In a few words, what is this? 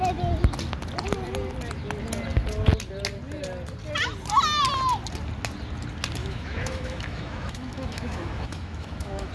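children playing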